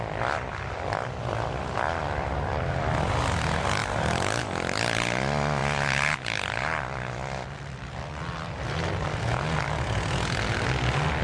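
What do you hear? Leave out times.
Several quad bike (ATV) engines running hard, their pitch rising and falling again and again as the riders open and close the throttle.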